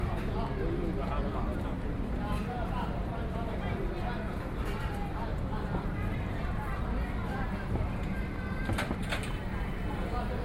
Shanxi Road, Shanghai - in the corner
Standing next to the restaurant, Shopping street sounds, The crowd, Trumpet, Brakes sound, Footsteps, Binaural recording, Zoom H6+ Soundman OKM II